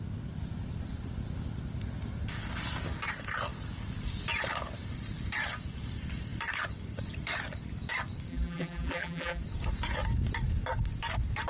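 A metal ladle scrapes and stirs chopped eel pieces frying in a steel wok, over a faint sizzle. The strokes start about two seconds in, come roughly once a second, and come faster and closer together near the end.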